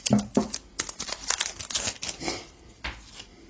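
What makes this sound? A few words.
card pack wrapper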